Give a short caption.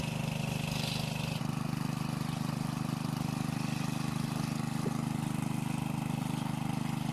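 Small engine-driven water pump running steadily at a constant speed, pumping water out of the pond through its hose.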